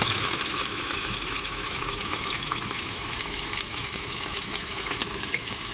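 Sliced onions dropped into hot mustard oil in a pressure cooker, sizzling at once with a sudden loud hiss that settles into a steady frying hiss with small crackles.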